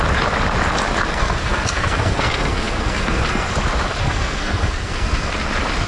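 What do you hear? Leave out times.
Wind buffeting the microphone and a mountain bike's tyres rumbling over a dirt trail, with scattered clicks and rattles from the bike.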